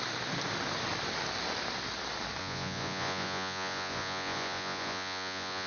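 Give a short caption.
Heavy rain pouring down steadily onto flooded streets, a dense, even hiss.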